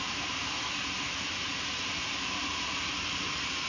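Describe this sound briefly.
A steady, unchanging rushing machine noise with a hiss to it and no clear pitch or rhythm.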